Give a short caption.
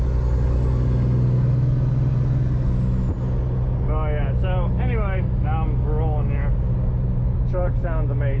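Caterpillar diesel engine of a Peterbilt semi truck pulling down the highway, heard from inside the cab as a steady drone.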